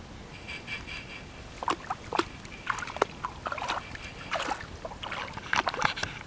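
Chocolate Labrador wading into shallow lake water and starting to swim, its legs splashing and sloshing in irregular splashes that pick up about one and a half seconds in.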